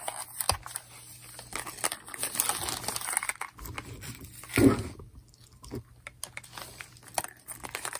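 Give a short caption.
Hands handling retail packaging close to the microphone: intermittent crinkling, tearing and rustling of plastic and card, with sharp clicks.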